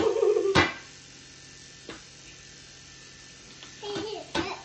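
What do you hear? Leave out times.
Electric rotary shaver running with a low steady hum as it is worked over a beard. Short bursts of voice and a few sharp clicks come over it.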